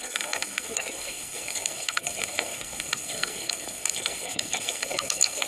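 Footsteps crunching on loose gravel and the light clicking and rattling of mountain bikes being pushed uphill, with a few sharper clicks about four and a half and five seconds in.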